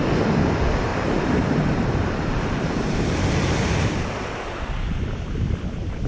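Ocean surf: a wave breaking and its foaming whitewash rushing in, the hiss swelling about two and a half to three and a half seconds in, with wind buffeting the microphone in a low rumble.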